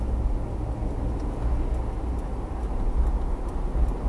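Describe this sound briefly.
Car cabin road and engine rumble while driving.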